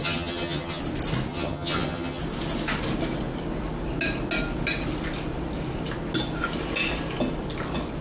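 Forks clinking and scraping against dinner plates as two people eat, in scattered short clicks at irregular intervals.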